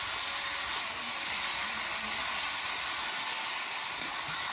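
Mixed vegetables sizzling in oil in a kadhai over a wood fire, a steady hiss, with a few sharp clicks as they are stirred, the loudest about four seconds in.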